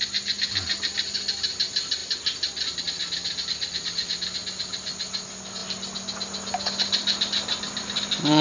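Steady rhythmic high-pitched chirping of insects, about six pulses a second, over a faint steady low hum.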